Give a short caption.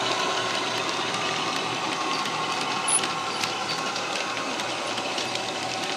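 ESU BR216 model diesel locomotive's factory-fitted sound decoder playing diesel-hydraulic engine sound through the model's speaker as it runs, with wheels running on the track. The sound fades as the loco moves away.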